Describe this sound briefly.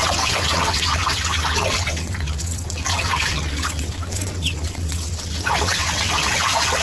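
Six-day-old Welsh Harlequin ducklings paddling and dabbling in a shallow metal tub of water: small splashes and drips, with a few brief, high peeps.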